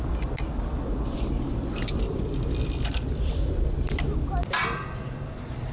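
Small clicks and rubbing from hands working a spinning reel and rod, with a sharper click about four and a half seconds in. A low rumble runs under it and stops at about the same moment.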